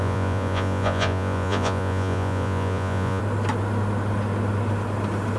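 A steady low mechanical hum, with a few faint small clicks about a half, one and a half and three and a half seconds in as the new door latch's screws are started by hand in the car door's edge.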